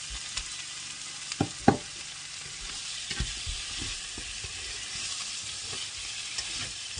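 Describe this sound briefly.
Chicken wings sizzling and frying with onions in a nonstick frying pan, stirred with a spatula. A few sharp knocks of utensils against the pan stand out.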